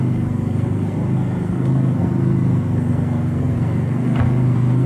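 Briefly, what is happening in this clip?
Antique steam traction engine running in place, a steady low mechanical drone.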